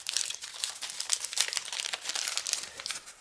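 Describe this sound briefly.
Wrapping crinkling and rustling as it is handled, in quick runs of small crackly sounds.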